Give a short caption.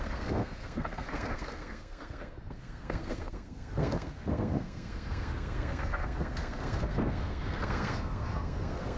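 Wind rushing over an action camera's microphone as an enduro mountain bike descends a dirt trail at speed, with tyres rolling on dirt and the bike's chain and suspension clattering over bumps in frequent short knocks.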